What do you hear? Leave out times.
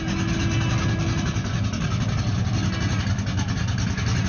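Chevrolet Monte Carlo's engine running at a steady low idle as the car backs down a car-hauler's loading ramps.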